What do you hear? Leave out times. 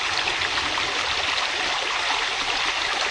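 A shallow brook running over stones and small riffles, a steady, even rush of water.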